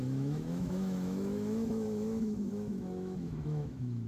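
Maruti Gypsy's engine revving as it pulls through mud on an off-road trail, its pitch rising about a second in, holding, then falling away near the end.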